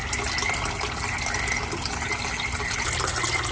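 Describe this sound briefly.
Small tabletop water fountain running.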